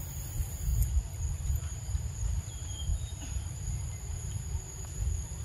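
Steady high-pitched insect drone over a low rumble, with a faint short chirp about three seconds in.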